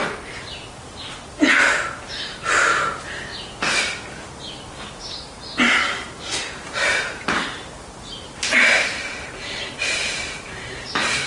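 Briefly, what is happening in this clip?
A woman breathing hard through a dumbbell exercise.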